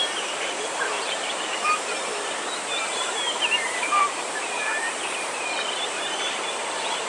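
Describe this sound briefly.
White-backed vultures calling: many short, high squeals and chatters, irregular and overlapping, over a steady background hiss.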